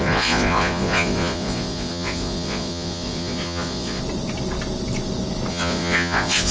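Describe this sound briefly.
Close-up eating sounds: crisp-crusted fougasse bread being bitten and chewed, with irregular crunches and crackles and quieter stretches between bites.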